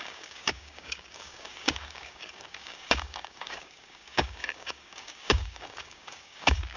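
A steady series of six heavy blows, about one every second and a bit, each a sharp crack over a dull thud, with lighter knocks in between, like something being chopped or struck.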